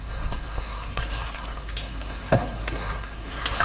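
Water splashing and sloshing at the boat's side as a hooked sheepshead is scooped into a landing net, with one louder sharp hit about two and a half seconds in, over a steady low rumble.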